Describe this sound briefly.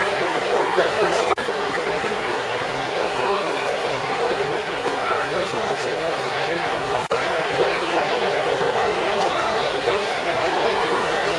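Ballpark crowd chattering in the stands.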